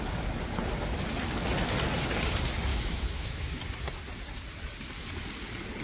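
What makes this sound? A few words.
sheep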